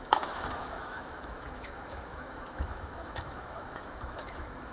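Badminton rackets hitting a shuttlecock in a doubles rally. The loudest, sharpest crack comes about a third of a second in, then lighter hits follow roughly every second and a half. There are dull thuds of feet on the court over steady hall background noise.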